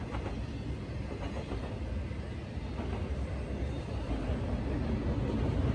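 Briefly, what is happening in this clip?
Intermodal freight cars rolling past.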